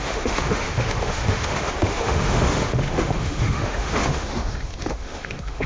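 A swimmer's arms and kicking feet splashing and churning the sea water close up, a dense run of splashes. The splashing thins out and gets quieter over the last couple of seconds as the swimming stops.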